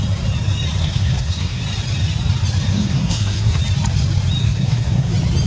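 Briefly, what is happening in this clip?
Steady low rumble of background noise, with a few faint high chirps.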